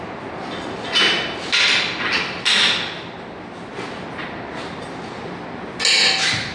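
Sharp knocks and bangs at irregular intervals while a sofa is being assembled: three in quick succession a second or two in, a louder one about six seconds in, and another near the end.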